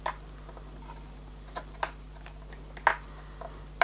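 Scattered light clicks and taps of a small hand tool against a hard plastic RC car part, about six in four seconds, louder ones about three seconds in and near the end.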